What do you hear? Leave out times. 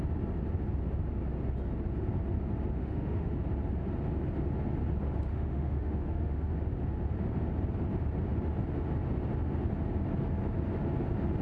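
Steady low rumble in the cabin of a Boeing 787-8 rolling on the ground, its GEnx-1B engines holding an even setting with no spool-up.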